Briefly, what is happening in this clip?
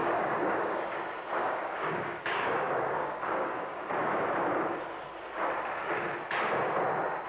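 Rotative steam beam engine by James Watt & Co. running at about 11 strokes a minute.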